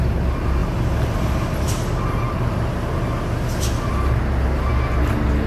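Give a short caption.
Engines of buses and trucks running as they move off slowly, a steady low rumble.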